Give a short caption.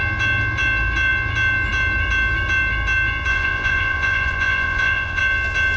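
Railroad grade-crossing bells ringing steadily over the low rumble of a passing freight train's rear diesel locomotive.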